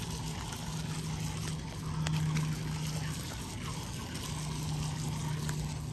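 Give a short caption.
Small waves lapping and trickling among shoreline rocks, with faint small clicks.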